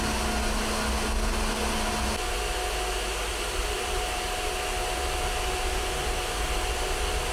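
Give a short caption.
Wuxn WXR 3D printer printing, its cooling fans whirring in a steady hiss with faint steady hums from the machine.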